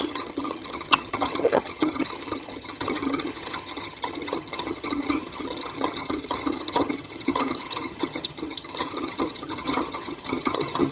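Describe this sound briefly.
A person tasting coffee: slurping it from a cup and swishing it noisily around the mouth, in a wet, scrubbing, irregular run of sounds.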